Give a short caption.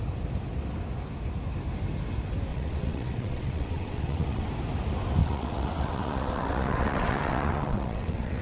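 Steady low outdoor rumble.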